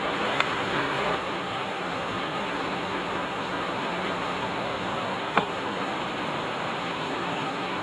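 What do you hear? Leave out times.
Water falling steadily over a tiered stone cascade, a constant rushing splash.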